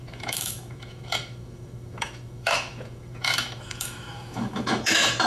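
Torque wrench working the flywheel mounting bolt of a Briggs & Stratton small engine up to 100 foot-pounds: a string of faint, separate metallic clicks, with a denser run of clicks near the end.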